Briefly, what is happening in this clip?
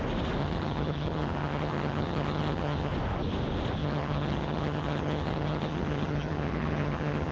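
A vehicle in motion, heard as a loud, steady, unbroken rush of engine and road noise, with wind buffeting the microphone.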